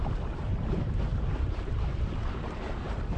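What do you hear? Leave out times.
Strong wind buffeting the microphone over the continuous splash and slap of choppy water against a moving kayak's bow.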